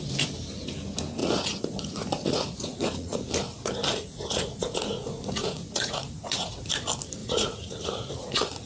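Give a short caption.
Close-miked chewing and biting of food, with many sharp, irregular crunches throughout.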